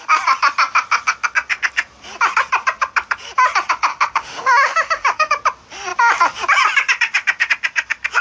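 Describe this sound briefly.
High-pitched, uncontrollable laughter.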